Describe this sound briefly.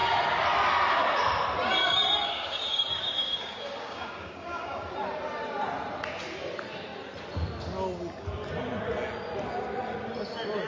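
Basketball bouncing on a hardwood gym floor during a game, with crowd and players calling out over it, echoing in the large gym.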